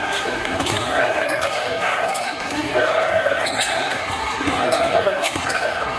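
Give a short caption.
Basketball game sound in a gymnasium: a basketball bouncing on the hardwood court amid many spectators' voices and shouts, echoing in the large hall.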